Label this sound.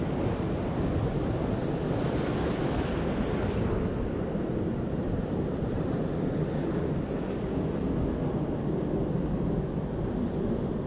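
ocean waves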